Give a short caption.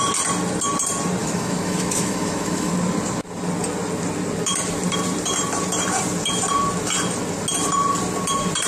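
A metal spoon stirring masala in a metal pressure-cooker pot, scraping and knocking irregularly against the pot's sides and base. A steady low hum runs underneath.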